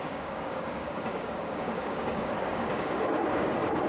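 JR Shikoku 2700 series diesel limited express approaching and growing steadily louder. Its wheels begin clacking over the rail joints about three seconds in.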